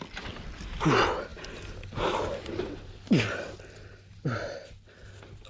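A man groaning and gasping for breath after crashing his mountain bike: about five drawn-out moans roughly a second apart, each falling in pitch.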